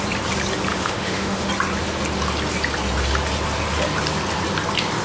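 Silicone spatula stirring yeast, sugar and warm water in a glass bowl: faint liquid swishing with many small scattered ticks, and one sharper click about one and a half seconds in.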